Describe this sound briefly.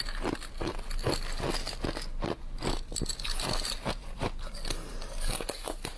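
Thin sheets of clear ice crackling and cracking close to the microphone as they are lifted out of water and handled, a dense, continuous run of small sharp cracks.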